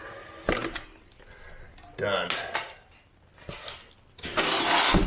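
Rigid EPS foam panels of an ICF block being handled and pulled apart: a few sharp knocks and clatters, a short squeak of foam rubbing on foam, then a longer scraping rub near the end.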